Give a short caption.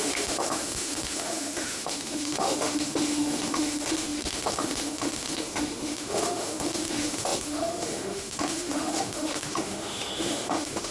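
Tempering of curry leaves, onion, dal and dried red chillies sizzling in hot oil in a metal kadai, while a flat metal spatula stirs, scraping and clicking against the pan.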